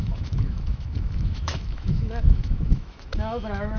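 Footsteps of people walking on a sidewalk over a steady low rumble, with a person's voice briefly near the end.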